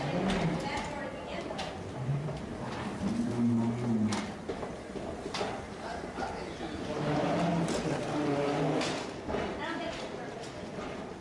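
Indistinct voices, including a few low, drawn-out voiced sounds, over steady background noise with occasional sharp clicks and knocks.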